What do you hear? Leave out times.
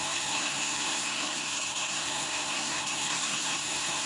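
Horizontal band sawmill running steadily as its blade cuts lengthwise through a large log: a continuous hiss from the blade in the wood with a faint steady whine beneath.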